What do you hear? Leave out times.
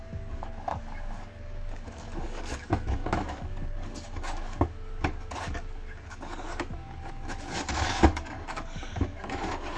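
Plastic blister packaging of a boxed figure being handled: irregular rustling and crinkling with sharp clicks and taps.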